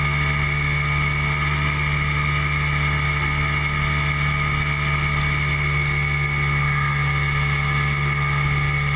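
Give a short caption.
Microlight trike's engine and pusher propeller running at a steady drone in flight.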